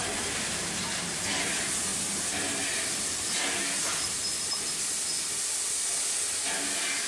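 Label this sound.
steam locomotive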